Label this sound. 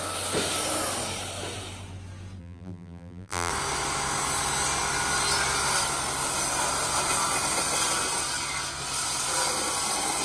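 belt sander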